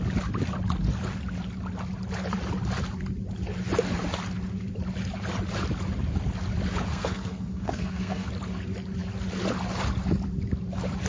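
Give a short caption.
Bow wave rushing and splashing along the hull of a boat under way, in an even wash with irregular splashes. A steady low hum runs underneath.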